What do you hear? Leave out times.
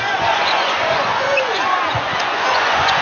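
Basketball game in an arena.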